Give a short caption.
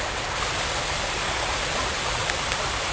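Steady rushing outdoor noise, like running water or wind on the microphone.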